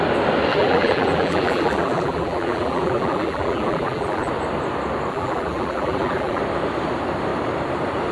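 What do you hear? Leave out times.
Steady drone of a distant engine over outdoor background noise.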